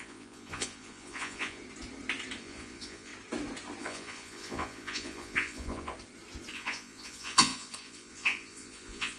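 Light clinks and taps on a plate as fried bondas are set down on it, scattered through, with one sharper clink about three-quarters of the way through.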